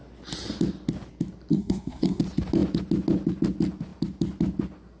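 A quick run of light taps, about five a second for some four seconds, from small plastic toy figures knocked about by hand close to the microphone.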